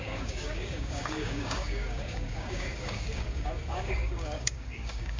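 Racing seat-harness straps and buckle being handled, with a sharp click near the end, over a steady low rumble and faint voices.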